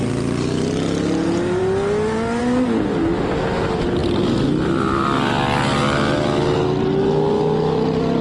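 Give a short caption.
Honda CBR650R's inline-four engine heard from the rider's seat.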